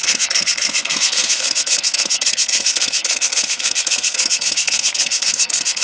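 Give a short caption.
Clarkson model vertical steam engine running on compressed air in full gear, at about 220 rpm: a steady, rapid run of exhaust beats from the cylinder with air hiss, running smoothly.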